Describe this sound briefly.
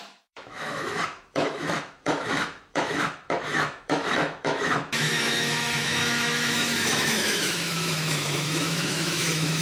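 Belt sander grinding brass.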